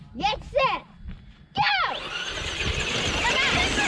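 Several Traxxas electric RC trucks take off together from about two seconds in: high motor whine and tyres spraying loose dirt, growing slowly louder.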